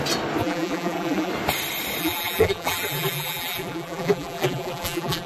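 Automatic air-rinsing bottle washer running: its conveyor rattles steadily while compressed-air nozzles blast the bottles with a loud hiss for about two seconds, broken briefly in the middle. Occasional sharp clinks of glass bottles knocking together on the conveyor.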